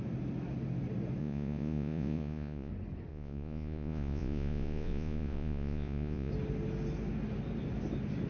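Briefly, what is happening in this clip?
PAZ-320402-04 bus running along the street, heard from inside the passenger cabin: a steady low engine rumble over road noise.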